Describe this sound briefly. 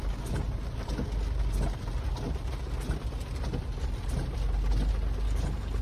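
Steady engine and road noise inside a vehicle cab at highway speed, with a low hum.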